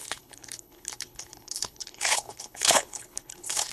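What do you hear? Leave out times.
Shiny foil wrappers of Donruss baseball card packs being torn open and crinkled by hand, one pack after another, in irregular crackly bursts.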